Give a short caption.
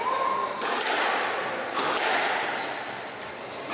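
Squash rally.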